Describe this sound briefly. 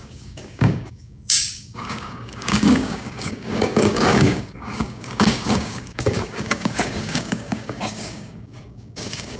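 Hands rummaging through foam packing peanuts in a cardboard shipping box, giving a continuous rustling.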